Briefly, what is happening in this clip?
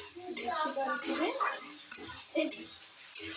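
Steel spatula scraping and knocking against a steel kadhai, repeatedly, as fried potatoes are stirred through thick aloo dum masala, with the masala sizzling as it cooks down.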